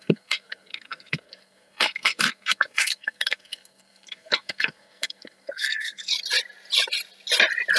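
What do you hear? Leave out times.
Yu-Gi-Oh! foil booster pack being handled and torn open: scattered clicks and rustles of packaging.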